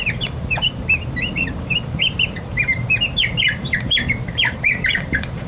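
Marker squeaking on the glass of a lightboard while words are written: many short, faint, high squeaks in quick succession.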